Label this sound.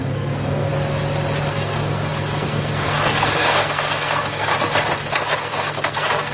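dump truck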